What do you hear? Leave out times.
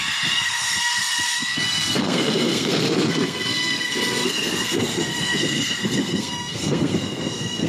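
Electric ducted fans of a Flex Innovations FV-31 Cypher radio-controlled VTOL jet whining in flight. The pitch wavers up and down with throttle.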